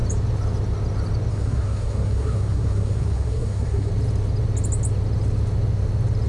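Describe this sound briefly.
Outdoor ambience.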